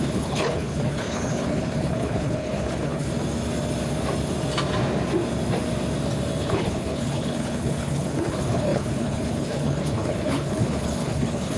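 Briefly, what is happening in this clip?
SANY mini excavator's diesel engine running under working load, with a steady whine and scattered clanks as it digs and swings.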